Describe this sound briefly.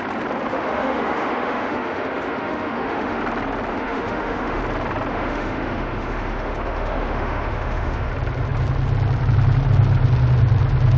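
Helicopter engine and rotor noise.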